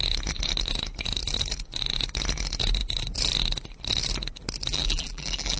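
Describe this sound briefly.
Close-miked ASMR trigger sounds.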